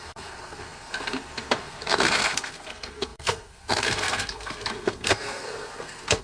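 Tecumseh 8 hp engine cranked over twice with its spark plug out and grounded on the cylinder head, in a check for spark. Each spin lasts about a second, with a few short clicks between.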